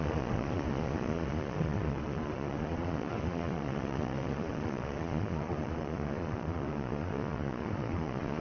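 Whitewater rapids rushing and churning around an inflatable raft, a steady loud noise with no breaks.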